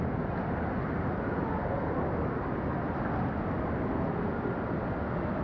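Wave-pool water churning and splashing right at the microphone, a steady loud wash of water noise, with faint distant children's voices behind it.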